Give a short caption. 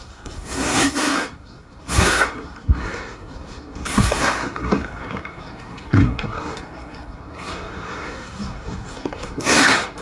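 Red plastic hand corker pressed down to drive corks into mead bottles.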